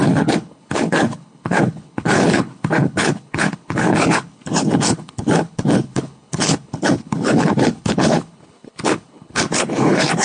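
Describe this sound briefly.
A pen writing on paper.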